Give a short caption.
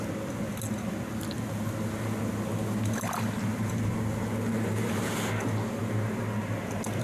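Small splashes and drips of water as a hooked roach is wound in on a spinning reel, with scattered light clicks, over a steady low hum.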